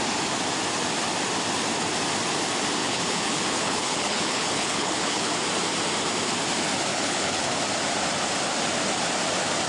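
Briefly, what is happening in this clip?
Waterfall.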